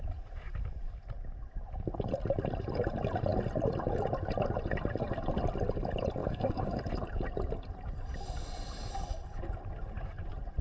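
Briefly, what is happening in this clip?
Scuba diver breathing underwater through a regulator.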